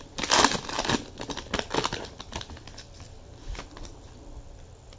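A trading card pack wrapper being torn open and crinkled by hand: a dense run of crackly tearing and rustling that thins out to a few faint rustles and dies away near the end.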